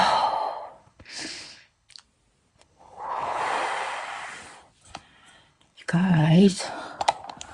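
A woman's heavy breaths and sighs through pain: two short breaths, then a long sighing exhale about two and a half seconds in, and a brief voiced sound near the end.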